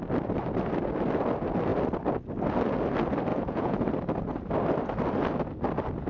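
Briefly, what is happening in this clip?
Wind buffeting the microphone of a camera riding on a moving mountain bike, a loud steady rumble broken by frequent short irregular jolts from the rough dirt track.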